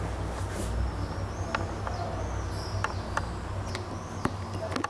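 Birds chirping: a string of short, high, arched chirps repeating every second or so. Several sharp clicks cut in, the loudest about four and a half seconds in, over a low hum that fades out a little past the middle.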